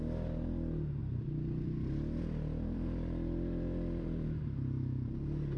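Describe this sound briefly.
Polaris Sportsman 570 ATV's single-cylinder engine running while under way, its pitch rising and falling again and again as the throttle is opened and eased off.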